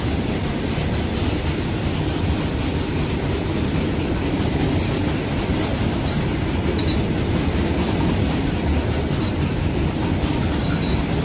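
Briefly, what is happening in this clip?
An empty rake of open freight wagons rolling past, a steady rumble and clatter of wheels over the rails with a few brief high wheel squeals.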